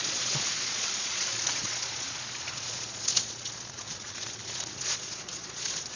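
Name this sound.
plastic wrap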